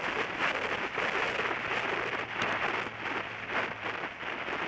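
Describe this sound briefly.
Heavy wind rush buffeting the microphone of a moving motorcycle at road speed, with the engine's low, steady hum underneath.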